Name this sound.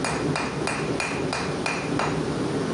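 hammer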